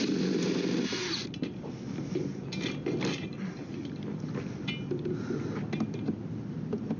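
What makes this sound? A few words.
power tool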